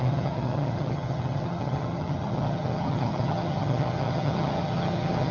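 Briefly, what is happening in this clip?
Diesel engines of heavy Isuzu trucks, the nearest an Isuzu Giga FVM245, labouring slowly up a winding road.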